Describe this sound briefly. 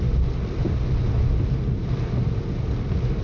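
Inside a car driving through heavy rain: a steady low drone of engine and tyres on the wet road, with rain hissing on the car body and windscreen.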